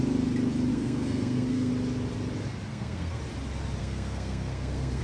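Low, steady mechanical hum that weakens about two and a half seconds in, leaving a deeper, quieter hum.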